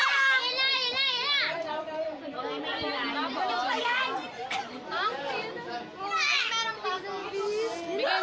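Overlapping chatter of several girls' and young women's voices, high-pitched and continuous, with no clear words.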